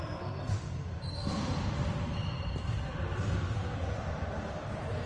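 Volleyball court sounds in an echoing gym: sneakers squeaking on the hardwood floor several times, and a volleyball striking with a sharp thud twice, about half a second in and near the end, over a steady low rumble of the hall.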